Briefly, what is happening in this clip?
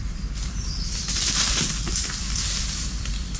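Forest ambience over a steady low rumble, with dry fallen leaves rustling and crackling.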